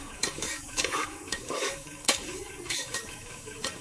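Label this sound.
spoon stirring pot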